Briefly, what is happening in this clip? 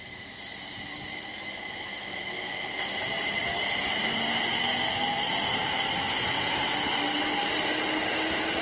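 JR East 701 series 5500-subseries electric train pulling away and accelerating: its inverter-driven traction motors give a whine that rises in pitch, and wheels clatter over the rails as it passes.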